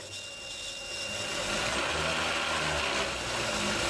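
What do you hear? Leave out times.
Treadmill DC motor on a PWM speed controller starting up and driving a 4x6 metal-cutting band saw through step pulleys and a V-belt.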